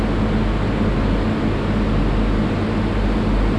Stadt-Mitte, Düsseldorf, Deutschland - Düsseldorf, Discothek Nachtresidenz
Inside the empty two floor hall of the discothek Nachtresidenz ( a former old cinema) - The sounds of the refrigerators and ventilaltion reverbing in the big and high brick stone wall place. At the end an ambulance sirene that comes in from the main street outside.
This recording is part of the intermedia sound art exhibition project - sonic states
soundmap nrw -topographic field recordings, social ambiences and art places